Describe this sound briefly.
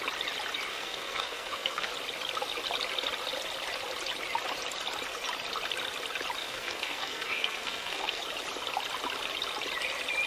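Steady sound of running water, a stream trickling without a break.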